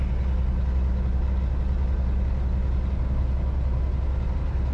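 Steady low drone inside a semi-truck cab at highway speed: the diesel engine and road noise running evenly.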